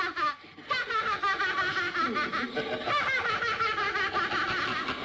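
A boy laughing loudly and without a break, a fast run of high-pitched pulses that rise and fall in pitch, starting about a second in after a short pause.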